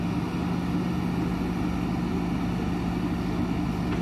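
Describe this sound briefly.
Hidromek 230LC crawler excavator's diesel engine running steadily under hydraulic load while digging.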